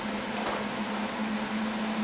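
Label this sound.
plasma cutter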